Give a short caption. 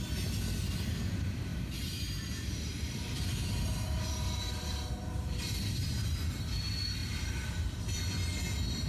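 BNSF freight train of double-stack container cars and autoracks rolling past, its wheels squealing in a set of high ringing tones.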